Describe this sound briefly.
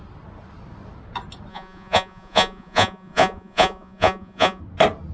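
Hammer striking a screwdriver set in the slot of a van's rear bump stop, knocking it round to unscrew it from the frame. Sharp strikes.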